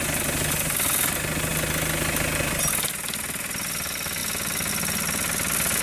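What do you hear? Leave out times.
A vehicle engine idling steadily, with a hiss over it.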